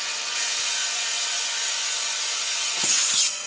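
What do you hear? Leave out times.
Steady hiss of compressed air rushing through a blow-gun nozzle into an exercise ball, fed by a homemade air compressor built from an old refrigerator compressor.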